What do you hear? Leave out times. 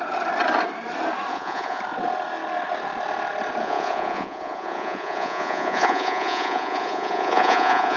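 Excavator-mounted vibratory hammer running on a steel sheet pile, driving it into the ground: a loud, steady mechanical drone over the excavator's diesel engine.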